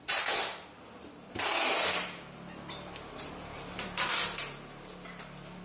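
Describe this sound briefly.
Packing tape being pulled off its roll and pressed onto a cardboard box: four loud noisy tearing pulls.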